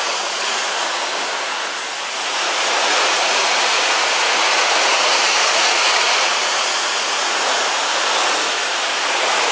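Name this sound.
sea waves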